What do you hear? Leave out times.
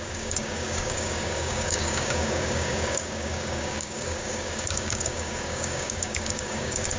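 Computer keyboard typing: irregular key clicks as code is edited, over a steady low hum.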